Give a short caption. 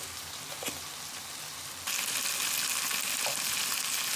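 Food frying in a wok, with the spatula clicking against the pan.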